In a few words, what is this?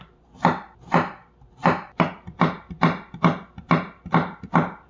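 knife chopping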